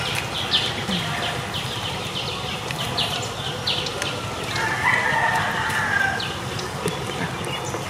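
A rooster crows once, faint, a single long call about four and a half seconds in. Before it, a bird gives a quick run of short, high chirps.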